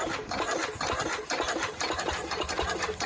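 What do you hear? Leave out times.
1947 Lister CS 6/1 single-cylinder diesel stationary engine running slowly at about 250 rpm, with a steady, even beat of firing knocks and valve-gear clatter.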